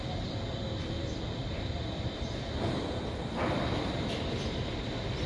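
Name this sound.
machinery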